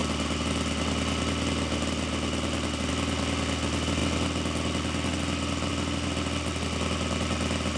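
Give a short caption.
Saito FA-120 R3 three-cylinder four-stroke glow radial model engine running on a bench with its propeller.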